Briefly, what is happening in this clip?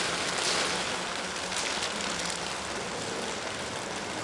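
Loose dark granular material poured from a plastic bag onto a concrete floor.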